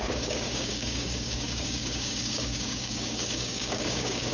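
Diced bacon and onion sizzling steadily in a sauté pan, a fine frying hiss with faint crackles.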